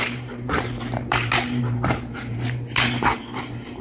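A Belgian Malinois jumping and scrambling around a person on artificial turf: scattered thumps and scuffs of paws and feet, with a sharper knock about three seconds in.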